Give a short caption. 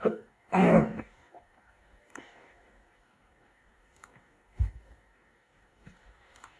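Scattered computer-mouse clicks and a few low thumps on the desk or microphone.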